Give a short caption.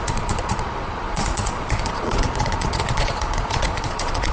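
Typing on a laptop keyboard: irregular runs of quick key clicks with brief pauses between them.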